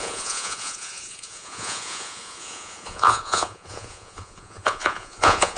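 Cardboard hobby box of Panini Prizm card packs being handled and opened: faint rustling, then a few sharp knocks and crinkles from about three seconds in.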